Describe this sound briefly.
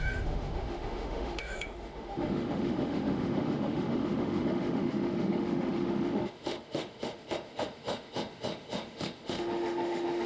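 Power hammer striking hot steel.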